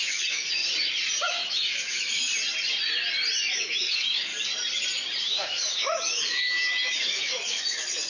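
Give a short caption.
Many caged oriental magpie-robins singing at once: a dense, unbroken chorus of quick, overlapping warbling phrases, with faint voices of people underneath.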